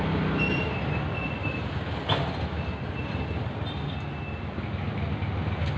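A steady low mechanical hum under a noisy background, like a motor running, with a single sharp click about two seconds in.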